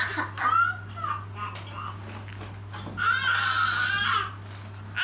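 A toddler laughing and squealing in short high-pitched bursts, with a longer held squeal in the second half and the loudest burst of laughter at the very end.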